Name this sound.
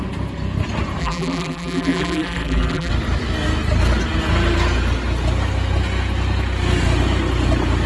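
forklift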